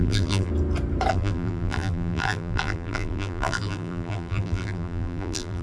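Close-up chewing of a chicken ranch salad with iceberg lettuce: wet crunching and mouth clicks, with a few sharper crunches between about a half and three and a half seconds in.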